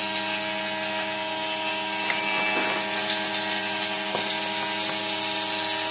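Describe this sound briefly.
Makita miter saw cutting through softwood strips, three cuts in a row with short breaks between, the motor's pitch rising and falling through each cut.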